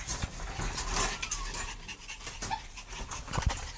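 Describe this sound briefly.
A Chihuahua puppy and dogs at a wire pet cage: irregular clicks, rattles and scratching from paws and handling against the wire, with occasional small dog whimpers.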